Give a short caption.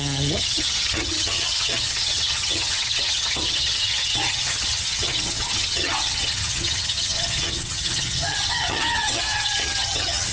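Garlic and red onion sizzling in hot oil in a metal wok, with a metal spatula scraping and clicking against the pan as they are stirred.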